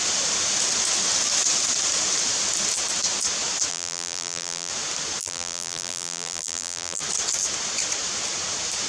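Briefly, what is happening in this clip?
Dry twigs crackling and snapping around a small newly lit kindling fire: scattered sharp, irregular cracks over a faint hiss.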